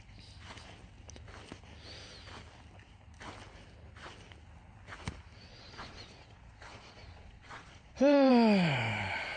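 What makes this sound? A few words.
footsteps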